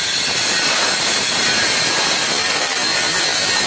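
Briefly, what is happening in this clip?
Ingco handheld electric circular saw cutting along the edge of a solid teak panel door, trimming the side to size: the motor and blade run steadily through the wood, a faint high whine over the hiss of the cut.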